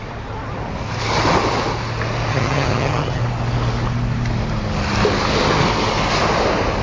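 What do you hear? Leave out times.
Sea waves washing onto the beach.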